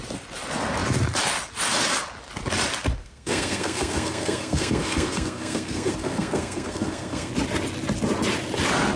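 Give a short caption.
Sponges squeezed and pressed by rubber-gloved hands in a tub of thick soapy foam.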